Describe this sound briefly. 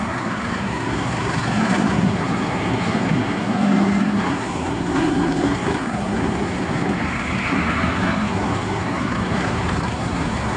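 John Deere 5075E tractor's three-cylinder diesel engine running as the tractor drives and works its front loader, the engine speed rising and falling.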